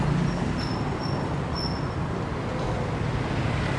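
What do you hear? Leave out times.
City street traffic.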